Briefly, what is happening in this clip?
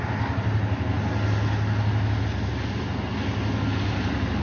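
A freight train of coal hopper wagons rolling past.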